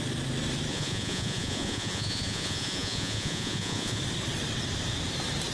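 Steady outdoor ambience: a constant high insect drone over a low rumbling hum, with one short high chirp about halfway through.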